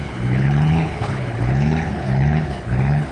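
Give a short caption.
Off-road trial truck's engine revving in short bursts again and again while crawling over rock, each rev climbing in pitch and dropping back. A steady engine drone comes before the first rev.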